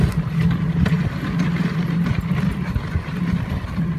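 Dog sled running over a packed snow trail: a steady rumbling scrape of the runners on the snow, with a hiss and a few scattered clicks.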